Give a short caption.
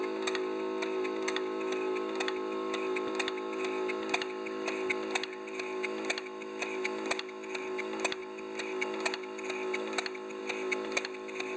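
Engine and geared drive of a 5-inch gauge model Heisler locomotive running on compressed air at about 8 psi.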